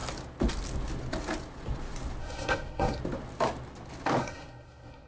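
Hands opening a cardboard trading-card hobby box: a run of short rustles, crinkles and tears from the cardboard and wrapper as the packs are pulled out and stacked, with one sharper crack about four seconds in.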